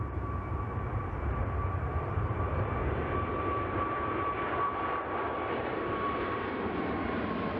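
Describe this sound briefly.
Twin GE90 turbofans of a Boeing 777 freighter at take-off thrust as it lifts off, climbs past and away.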